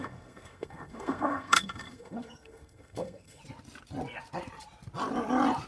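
A working dog barking in short, irregular bursts, the loudest a little after four and a half seconds in.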